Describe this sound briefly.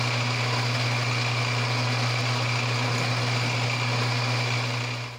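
Metal lathe running under power, its three-jaw chuck spinning with a nut held in it.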